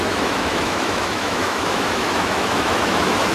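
Steady, even rushing noise with no rhythm or pitch.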